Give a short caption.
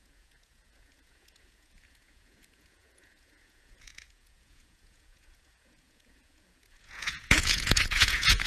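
Snowboard gliding through deep powder with a faint, steady hiss.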